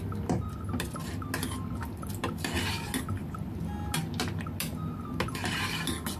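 Metal ladle stirring and scraping in a stainless steel pot of thick coconut-milk porridge, clinking against the pot's sides and bottom. The sharpest clink comes about half a second in, with longer scrapes around two and a half and five and a half seconds in.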